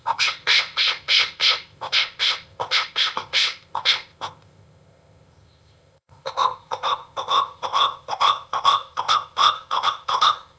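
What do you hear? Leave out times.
Female chukar partridge calling.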